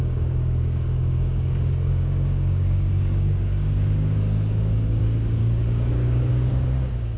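2011 BMW R1200GS Adventure's boxer-twin engine running steadily on the road, a low rumble whose pitch climbs a little around the middle. It fades out near the end.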